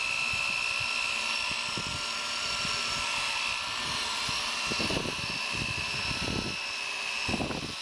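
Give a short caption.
Electric drill spinning a foam polishing pad against a plastic headlight lens, buffing in the polishing compound: a steady motor whine.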